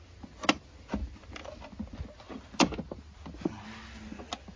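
Plastic air filter housing on a Suzuki Every's engine being closed by hand: a few sharp clicks and knocks as the lid and its clips are pressed into place, over a steady low rumble.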